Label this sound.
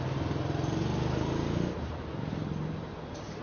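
vehicle engine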